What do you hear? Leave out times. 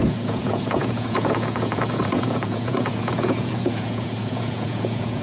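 Hand screwdriver driving a screw through a seatbelt tab into a plastic ride-on toy car: irregular sharp clicks and knocks of the tool and plastic.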